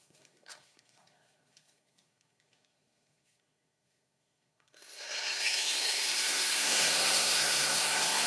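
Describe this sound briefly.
Angle grinder grinding into the rusted steel of a van's wheel arch.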